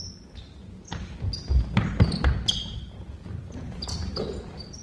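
Basketball being bounced on a hardwood gym floor amid the short, high squeaks of sneakers and the thuds of players' feet. The impacts are busiest from about one to three seconds in.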